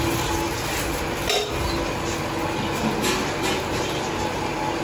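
Metal utensils and dishes clinking at a food stall: one sharp ringing clink about one and a half seconds in, then a few lighter knocks, over a steady din of background noise.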